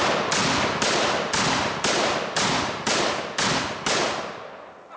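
Rapid fire from a Smith & Wesson X-frame magnum revolver: about nine heavy shots, roughly two a second, each with a ringing report. The shots stop a little over three and a half seconds in and the echo dies away over the next second.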